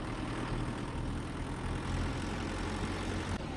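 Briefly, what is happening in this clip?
Mahindra Yuvo Tech+ 585 tractor's diesel engine idling steadily at a standstill.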